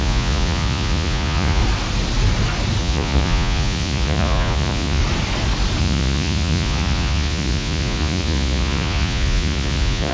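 Steady rushing hiss of steam and running noise in the cab of NSW C38 class steam locomotive 3801. Just before the end, the locomotive's multi-chime steam whistle starts to sound.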